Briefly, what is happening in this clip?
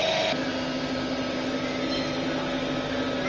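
Electric motor and hydraulic pump of a CNC punch press running steadily with a whining hiss.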